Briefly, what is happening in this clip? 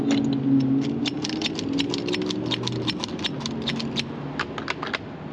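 Gas-pump nozzle and hose being handled and pushed into a car's fuel filler neck: a long run of irregular clicks, knocks and rattles, over a low steady hum.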